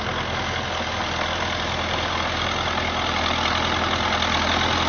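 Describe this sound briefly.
Caterpillar D3 crawler bulldozer's diesel engine running steadily with a low hum as the machine pushes dirt with its blade.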